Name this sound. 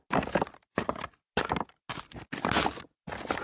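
footsteps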